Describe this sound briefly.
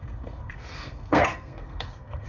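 Close-up mouth sounds of eating rice and chicken curry.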